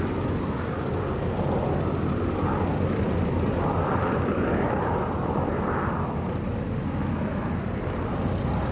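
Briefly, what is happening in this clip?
Aero L-29 Delfin's turbojet engine running.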